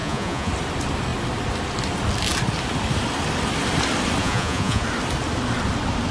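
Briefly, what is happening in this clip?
A police SUV's engine running as it pulls away and drives off across a parking lot, over steady outdoor background noise.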